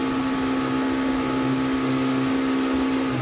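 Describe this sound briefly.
A 40 hp outboard motor running steadily at speed, pushing a small boat along.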